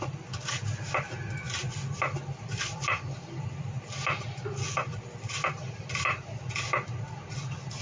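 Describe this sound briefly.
Chinese cleaver slicing garlic cloves on a round wooden chopping block.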